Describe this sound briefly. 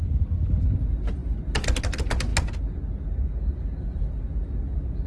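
Low rumble of a Scania Astromega double-decker bus driving slowly, heard from the upper deck.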